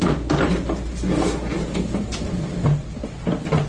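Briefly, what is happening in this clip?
Irregular metal clunks and knocks from a heavy stainless-steel double-boiler extractor and its steel stand as the machine is tilted over onto its side, over a steady low hum.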